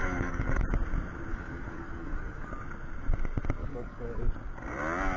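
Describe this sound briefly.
Single-cylinder 50 cc two-stroke engine of a 1992 Aprilia Classic 50 Custom moped revving up as the bike pulls away and accelerates, its pitch climbing, dropping back and climbing again with the gear changes.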